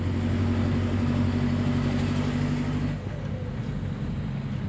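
Avia A75 truck's diesel engine running on the road, with the sound of a cracked exhaust. About three seconds in the engine note drops and goes lower.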